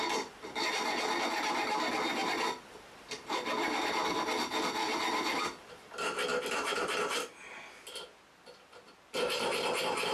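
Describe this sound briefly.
A needle file rasping back and forth across the steel spine of a knife blade, cutting decorative notches.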